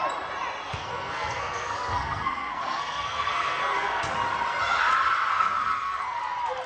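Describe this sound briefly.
Volleyball being struck and bouncing on a gym's hardwood floor, repeated thuds through a rally, with players' calls and spectators' voices around it, all echoing in a large gymnasium.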